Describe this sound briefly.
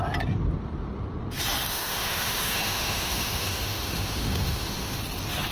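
Bratwurst sausages and onions cooking in beer in a pan over a gas camping stove: a steady sizzling and bubbling over the hiss of the burner, changing abruptly a few times.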